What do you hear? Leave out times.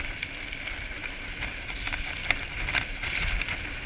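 Mountain bike riding fast down a dirt trail: tyre roar and wind rumble on the microphone.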